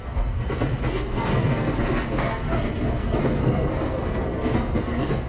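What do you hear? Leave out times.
Running noise of a JR East Tokaido Line electric commuter train heard from inside the car: a steady rumble of the wheels on the rails, with scattered clicks over the track.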